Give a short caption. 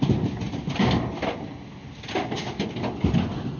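Diesel engines running steadily while an excavator bucket tips mud and stones into a tipper truck's steel body.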